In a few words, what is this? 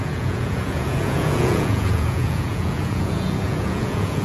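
traffic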